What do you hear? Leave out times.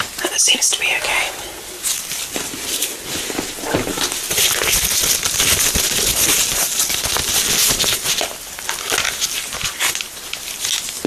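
Close-miked handling sounds from disposable-gloved fingers tapping, scratching and rubbing a zip wallet.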